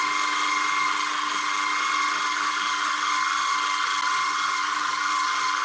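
Electric food processor motor running steadily at full speed with an even whine, blending a pesto of spinach, artichokes, basil and parmesan.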